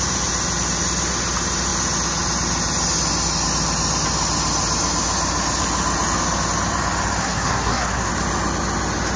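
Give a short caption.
Heavy-haul semi truck's diesel engine idling steadily.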